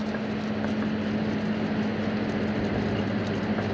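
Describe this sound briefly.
Stone pestle (ulekan) grinding chilies, fried garlic and stock powder on a flat stone mortar (cobek): steady gritty scraping and crushing.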